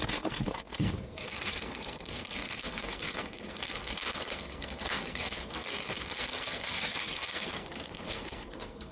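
Thin plastic packaging bags crinkling and rustling in the hands as small accessories are unwrapped. The crackles are dense and irregular and die down near the end.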